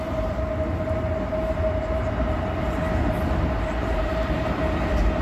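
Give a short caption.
Pesa Dart ED161 electric multiple unit pulling into the platform, its rumble growing steadily louder as it comes alongside, with a steady high whine throughout.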